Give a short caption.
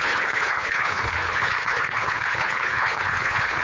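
Lecture-hall audience applauding, steady, dense clapping.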